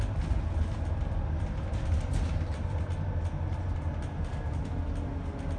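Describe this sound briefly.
Scania N230UD double-decker bus heard from inside the passenger saloon while under way.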